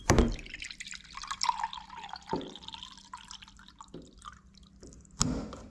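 Water running from the tap of a plastic drinking-water can into a vessel, filling it. A sharp click comes about a third of a second in and another just before the end.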